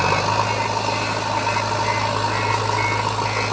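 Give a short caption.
JCB 3DX backhoe loader's four-cylinder diesel engine running with a steady low drone as the machine moves.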